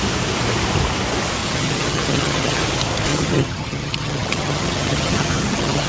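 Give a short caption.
Steady rushing roar of turbulent water churned up by the dam's generator discharge, mixed with wind on the microphone.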